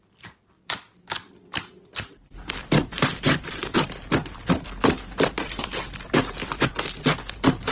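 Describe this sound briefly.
Slime being poked, pressed and kneaded by hand, making sharp clicks and pops from trapped air. The clicks come singly or in short runs for most of the time.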